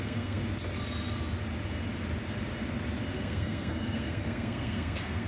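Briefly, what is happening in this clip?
Automatic powder coating line running: a steady, loud low machinery rumble from the spray booth and overhead conveyor.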